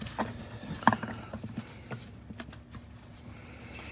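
Small clicks and light taps of a wooden guitar bridge and its plastic jig being handled and set down on the guitar's top, the sharpest click about a second in.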